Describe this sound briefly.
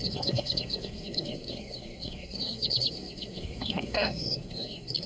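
Soundtrack birdsong: many small birds chirping with quick, high chirps, and a hen clucking.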